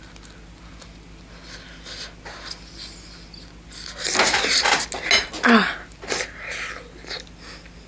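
Someone eating a slice of pizza close to a phone's microphone: quiet biting and chewing, then a louder burst of breathing and mouth noise with a couple of sharp clicks and a short falling vocal sound, about four to six seconds in.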